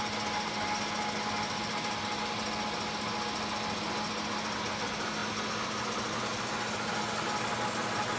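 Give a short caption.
A 15" x 54" Leblond Regal Servo Shift engine lathe running with the spindle turning and the power feed engaged.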